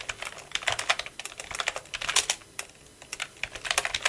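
Typing on a computer keyboard: irregular runs of quick key clicks, with a brief pause about two-thirds of the way through.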